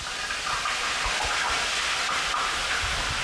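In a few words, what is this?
deep frying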